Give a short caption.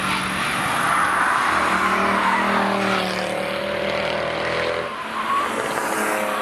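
High-performance cars, among them a Mercedes-Benz C63 AMG and a BMW M2, passing one after another through a racetrack corner. Their engines rev up with rising pitch as they accelerate, over steady road and exhaust noise.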